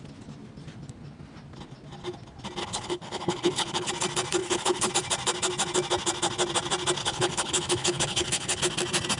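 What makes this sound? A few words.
hacksaw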